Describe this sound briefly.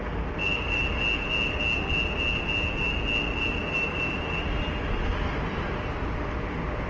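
Passenger train running on the rails, heard from inside a carriage: a steady low rumble.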